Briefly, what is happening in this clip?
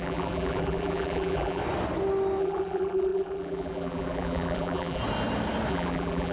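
Heavy diesel cargo trucks running as they drive over the steel ramp onto a roll-on/roll-off ferry.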